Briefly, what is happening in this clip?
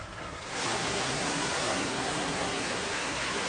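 A bird calling over quiet shore ambience: a short run of falling calls.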